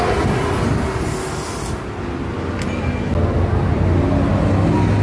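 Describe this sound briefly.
Sports car engines accelerating past on a street, one after another, the sound rising and falling in pitch.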